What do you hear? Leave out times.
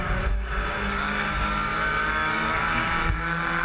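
Spec Miata race car's four-cylinder engine heard from inside the cockpit under racing load.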